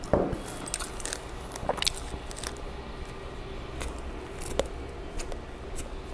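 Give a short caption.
Close-miked eating sounds.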